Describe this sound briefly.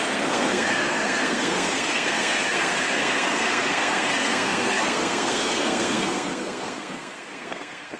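Container freight train hauled by an FS E.652 'Tigre' electric locomotive passing close at speed.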